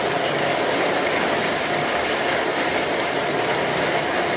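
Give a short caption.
Steady heavy rain, an even, continuous hiss of falling drops that keeps the same loudness throughout.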